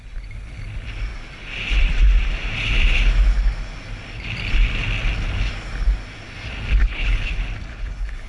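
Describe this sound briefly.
Wind buffeting a helmet-mounted camera's microphone, with tyre and trail rumble, as a mountain bike descends a dirt trail at speed.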